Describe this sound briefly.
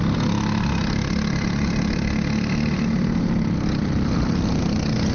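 Briggs & Stratton LO206 single-cylinder four-stroke kart engine running hard, heard from on board, its pitch rising and falling with the throttle, with other karts' engines close by.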